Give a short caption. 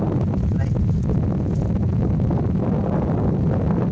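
Wind buffeting the microphone: a steady, heavy low rumble throughout, with the broken hiss of moving air above it.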